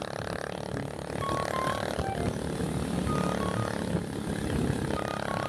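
Motor scooter running steadily while riding along a street, with engine and road rumble and wind noise on the microphone.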